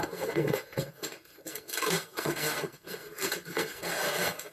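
Cardboard gift box being opened by hand: flaps scraping and packaging rustling, with short clicks and one sharper tear-like rasp about two seconds in.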